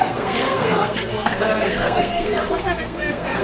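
Overlapping chatter of several people talking at once, no single voice clear.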